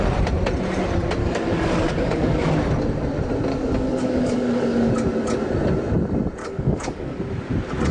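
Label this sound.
tram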